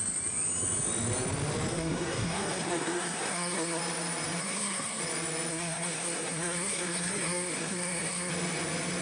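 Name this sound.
multicopter drone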